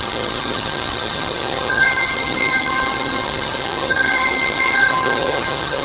THSR Miaoli Station, Houlong Township - Walk at the station
Walk at the station, From the station to the hall
16 February 2017, 07:58